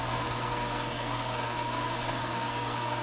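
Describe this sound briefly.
Saltwater aquarium sump running: the pump's steady low hum under the continuous rush and trickle of water through the sump, with a thin steady whine above it.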